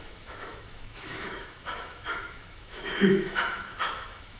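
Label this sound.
whisper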